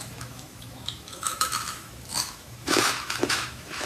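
Crunchy food being bitten and chewed close to the microphone for ASMR: several separate crunches.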